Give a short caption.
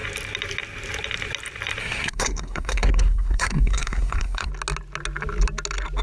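Underwater sound picked up by a GoPro in its housing on a weighted fishing rig: rapid, irregular clicks and knocks as the rig shifts and bumps.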